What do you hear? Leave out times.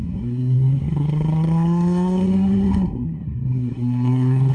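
12-valve VR6 in a Mk4 VW Golf, breathing through a 2.5-inch 42 Draft Designs exhaust with no resonator and an OBX header.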